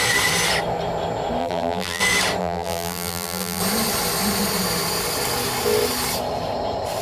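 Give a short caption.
Electric motors and gearboxes of a Huina 1580 full-metal RC excavator whirring in stretches that start and stop as the boom, arm and swing are worked.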